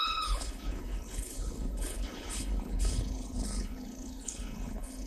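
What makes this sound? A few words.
cat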